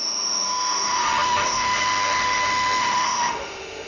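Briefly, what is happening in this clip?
CNC mill's 8 mm end mill cutting a slot in a metal block with a steady high-pitched whine, which comes from the spindle speed being too high. The cutting grows louder.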